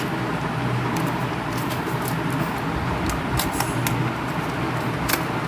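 Steady low background rumble, with a few faint clicks and taps as a small cardboard RAM box is handled and opened.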